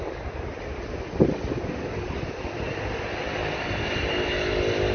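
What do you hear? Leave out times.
Wind rumbling on the microphone.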